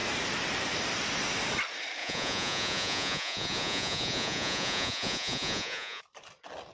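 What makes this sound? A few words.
power tool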